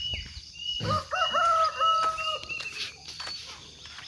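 A rooster crowing once, a stepped call of several held notes lasting about a second and a half, starting about a second in. A small bird calls with short high notes repeated about twice a second over the first half.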